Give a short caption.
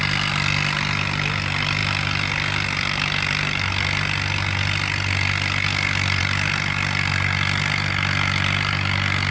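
Antique farm tractor engine running hard at a steady throttle while pulling a weight-transfer sled.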